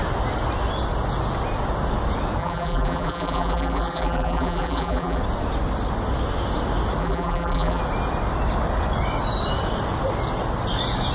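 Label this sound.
ambience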